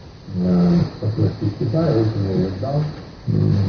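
A man's voice, faint and muffled, coming from a TV's speakers as a recorded video plays back.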